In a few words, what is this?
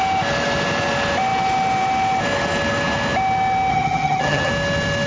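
level crossing alarm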